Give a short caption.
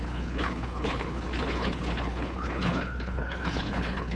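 Yanmar ViO80 mini excavator's diesel engine running steadily under load, with the clatter and scrape of its bucket digging and dumping dirt and stones.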